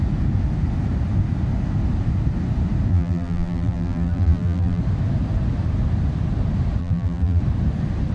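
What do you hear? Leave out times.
Volcanic mudflow (lahar) of mud and rock rushing down the river channel, a loud, steady low rumble without a break.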